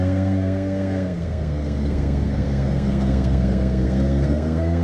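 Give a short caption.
A 2014 Arctic Cat side-by-side's engine running under way, its pitch rising and falling with the throttle.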